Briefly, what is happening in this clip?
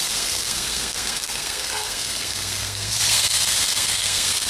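Chicken pieces sizzling in hot oil on a small barbecue grill. The sizzle starts suddenly as the chicken goes in.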